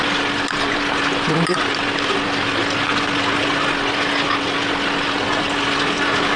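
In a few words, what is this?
spoon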